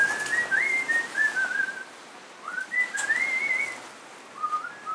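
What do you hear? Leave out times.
A person whistling a tune, four short phrases of stepping and sliding notes, with a few sharp clicks in between.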